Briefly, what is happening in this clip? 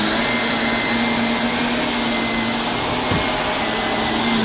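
Shark upright vacuum cleaner running on carpet.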